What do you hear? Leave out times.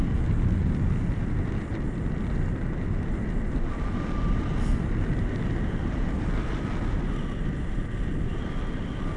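Wind rushing over an action camera's microphone on a paraglider in flight: a steady, low, dense rush of air noise.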